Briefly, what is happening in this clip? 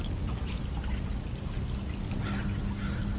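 Water trickling and splashing steadily from a stone column garden fountain onto rocks, faint and continuous.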